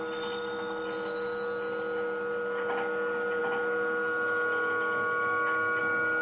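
Improvised drone from handmade electroacoustic instruments: several steady tones held together, with faint small clicks and a brief high tone joining partway through.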